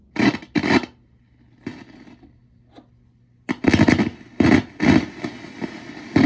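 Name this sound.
guitar amplifier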